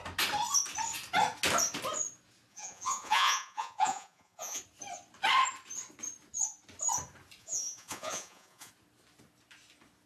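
Large-breed puppy whining and yipping excitedly in quick short cries, thinning out near the end; the whining seems to mean it needs to go to the toilet.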